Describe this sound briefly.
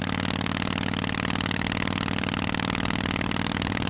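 Harley-Davidson Forty-Eight's 1200 cc V-twin running loud through Vance & Hines exhausts at a steady engine speed.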